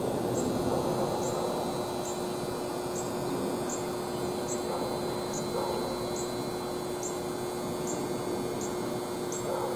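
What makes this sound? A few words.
ambient noise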